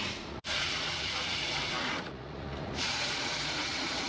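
Cordless electric ratchet running in two bursts of about a second and a half each with a short pause between, driving fasteners on a car's radiator support.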